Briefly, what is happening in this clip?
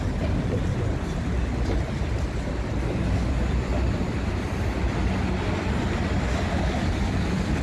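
City street traffic: a steady low rumble of passing cars and other vehicles.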